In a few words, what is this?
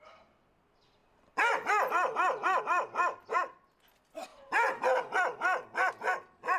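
dog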